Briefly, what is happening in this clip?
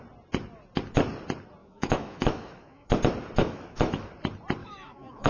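Aerial fireworks going up and bursting in an irregular string of sharp bangs, often two or three in quick succession, with brief lulls between volleys.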